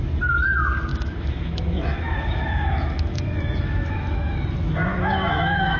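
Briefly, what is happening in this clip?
Cat chewing and crunching a cooked chicken carcass, with scattered sharp crunches.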